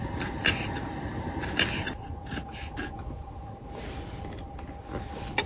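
Folding pocket knife slicing a garlic clove on a wooden cutting board: two sharp taps of the blade meeting the board, about a second apart, and a lighter tap near the end.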